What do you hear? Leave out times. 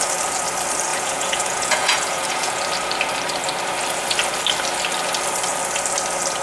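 Chicken nuggets sizzling and bubbling steadily in hot oil in an electric deep fryer, with a few sharp clicks of metal tongs against the wire basket.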